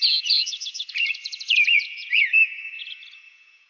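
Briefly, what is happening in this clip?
American robin and vesper sparrow singing.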